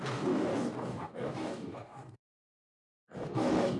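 Roaring as in the MGM lion logo: a roar of about two seconds that cuts off abruptly, then after a second of silence a second roar begins near the end.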